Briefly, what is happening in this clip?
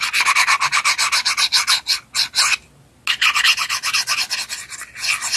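Diamond-painting work: plastic resin drills clicking and rasping in a grooved plastic tray as a drill pen picks them up and taps them down, in runs of quick sharp clicks alternating with stretches of scraping.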